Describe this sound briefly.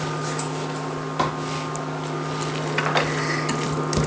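Wooden spoon stirring a rice, spring onion and herb filling in a stainless steel pot, with a few light knocks and scrapes of the spoon against the pot.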